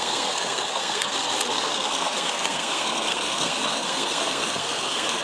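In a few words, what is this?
stream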